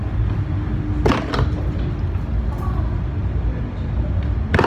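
Two sharp knocks of small objects handled close to the phone, one about a second in and a louder one near the end, over a steady low hum.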